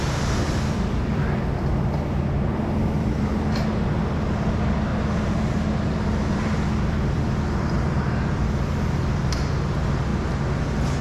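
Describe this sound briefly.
A steady, loud, low mechanical drone with a constant hum. Over it.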